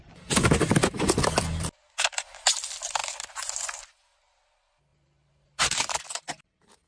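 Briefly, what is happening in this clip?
A car tyre crushing plastic jars and tin cans of water beads: a sharp crack.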